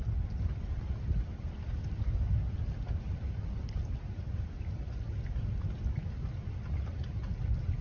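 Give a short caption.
Steady rain falling on a rooftop, with scattered individual drops ticking sharply over an even hiss, and a continuous low rumble underneath.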